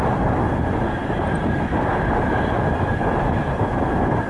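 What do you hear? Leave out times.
Mitsubishi F-2 fighter's General Electric F110 turbofan running steadily at ground idle, a low rumble with a thin steady whine over it, mixed with gusting wind on the microphone.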